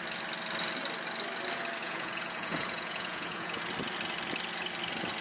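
Honda BF6 four-stroke outboard motor idling steadily in a test barrel of water.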